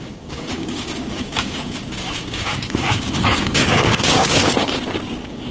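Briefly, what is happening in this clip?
Black Labrador retriever running through snow close by.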